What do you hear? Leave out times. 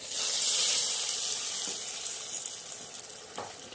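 Spices sizzling in hot oil in a steel pan while a wooden spatula stirs and scrapes them.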